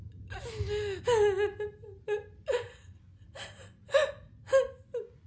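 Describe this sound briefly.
A woman sobbing and whimpering in short, wavering cries, broken by sharp gasping breaths.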